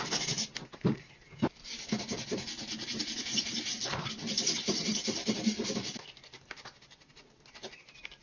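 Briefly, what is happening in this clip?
Stiff brush scrubbing a rusty cast-iron sad iron coated in baking soda, a steady rasping rub that comes in several long stretches with brief breaks.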